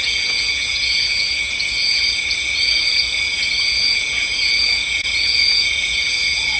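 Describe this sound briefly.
Insect chorus.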